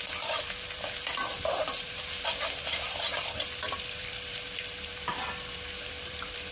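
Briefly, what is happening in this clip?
Chopped garlic and ginger sizzling in hot oil in a metal kadai, stirred with a metal spatula that scrapes and clicks against the pan.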